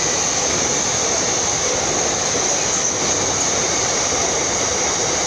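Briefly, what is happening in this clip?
Container freight train of flat wagons rolling past at speed, its wheels clattering steadily over the rails under a constant high-pitched squeal.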